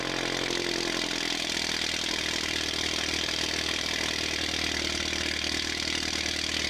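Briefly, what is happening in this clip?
Cold start of a 2015 BMW 228i's N20 2.0-litre turbocharged four-cylinder, running through a catless downpipe, a deleted resonator and an M235i M Performance exhaust.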